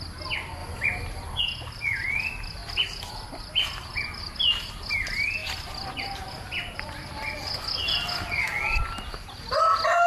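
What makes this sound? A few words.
rooster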